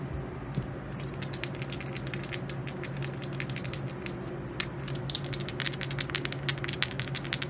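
Light clicks of poker chips being handled on a craps table, then a quicker run of clicks from about five seconds in as a pair of dice is shaken in the hand before a throw.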